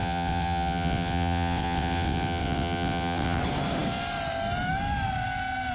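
Quadcopter drone's propellers whining at a steady, slightly wavering pitch, over a low rushing noise that thins about four seconds in.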